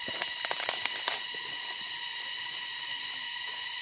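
A quick run of sharp crackles and snaps in the first second or so as a bamboo shoot and its dry sheaths are broken out and handled. Behind it there is a steady high-pitched whine with several even tones.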